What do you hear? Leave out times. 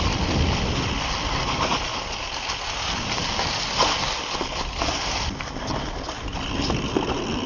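Mountain bike rolling fast over a dirt trail thick with dry fallen leaves: the tyres crunch through the leaves, and the bike rattles and knocks over bumps.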